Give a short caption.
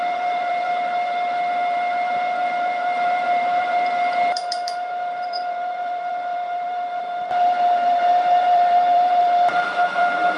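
Gear-cutting machine running with a steady, high-pitched whine from its drive.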